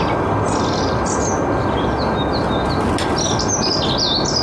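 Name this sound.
songbird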